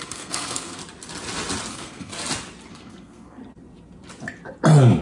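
Eating noises from peeling and eating boiled shrimp and snow crab: a few short bursts of rustling and slurping over the first couple of seconds. Near the end comes one short, loud voiced sound from a diner, a wordless exclamation.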